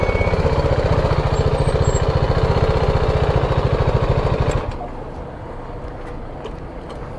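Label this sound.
motorcycle engine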